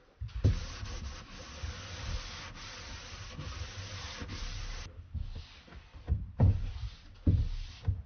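Hand-sanding the face of sapele plywood with fine sandpaper on a small block: a steady scratchy hiss of strokes for about four and a half seconds. It stops abruptly and gives way to lighter, broken rubbing as a cloth wipes over the panel, with a couple of soft knocks.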